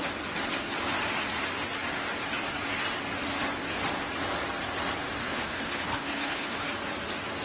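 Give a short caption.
HTL-125 soybean threshing machine running steadily while soybean plants are fed in and threshed: a constant hum over a rough, rushing noise from the drum and blower fan.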